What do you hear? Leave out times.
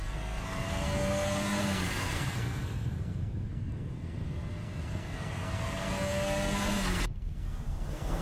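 A Volvo car's engine heard from inside the cabin while driving.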